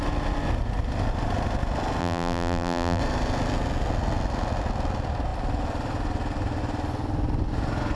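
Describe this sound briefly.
Kawasaki KLR650's single-cylinder four-stroke engine running under way on a dirt road, its pitch shifting up and down with the throttle, over a steady rush of wind and road noise on a helmet-mounted camera.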